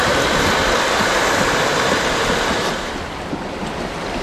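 Wind buffeting the microphone over waves washing, a steady rushing noise that eases slightly about three seconds in.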